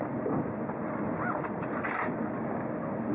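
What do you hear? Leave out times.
Interior of a stopped Shinkansen car: a steady hum, with a scattering of sharp clicks and knocks.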